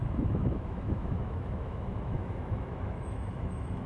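Airbus A340-300's four CFM56 turbofans heard from below as the airliner passes overhead: a steady, deep rumble of jet noise.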